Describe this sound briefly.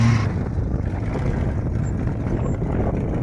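Off-road 4x4's engine running low.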